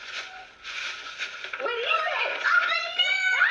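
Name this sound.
child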